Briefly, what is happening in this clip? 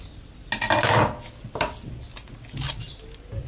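Clear packing tape being pulled off its roll in two short rips.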